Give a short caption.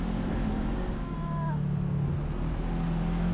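Engine of a 2023 Kawasaki Teryx KRX 1000 side-by-side, a parallel-twin, running steadily as the machine drives along a rough trail.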